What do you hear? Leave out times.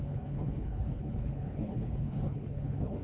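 Kintetsu 9030 series electric train heard from inside the passenger car while running between stations: a steady rumble of wheels on rail with a steady motor hum and a few faint clicks from the track.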